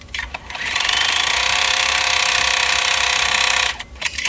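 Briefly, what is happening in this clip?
Electric sewing machine stitching a seam through quilt fabric layers.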